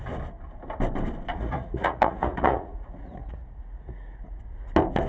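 Handling noise: bumps, knocks and scraping as a handheld camera is carried about and gear is shifted. The sounds come in clusters about a second in, around two seconds in and near five seconds in, with a quieter stretch between.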